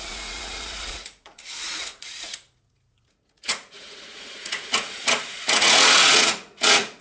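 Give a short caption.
Cordless drill boring small holes through a lawn mower's steel frame.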